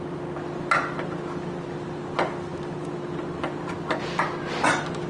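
Light metallic clinks and knocks as a new aluminium oil pump and its drive chain are handled into place against the engine block, a handful of separate hits with the loudest a little over half a second in. A steady low hum runs underneath.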